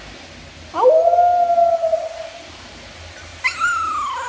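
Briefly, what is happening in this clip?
Young puppy howling.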